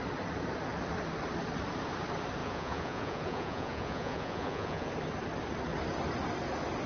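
Steady rush of a rocky mountain stream, water running over and between stones.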